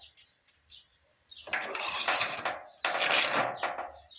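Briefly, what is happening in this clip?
Fringed paper rustling and crackling against cardboard as hands press and smooth it down, in irregular bursts of handling with a couple of short pauses.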